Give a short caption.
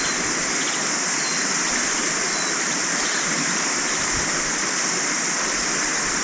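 Small stream flowing over stones, under a constant high-pitched chorus of cicadas.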